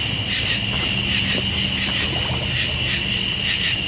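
Night insect chorus, likely crickets: a steady high trill with pulsing chirps about two to three times a second.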